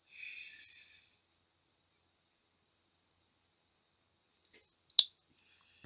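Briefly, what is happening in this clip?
Mostly quiet.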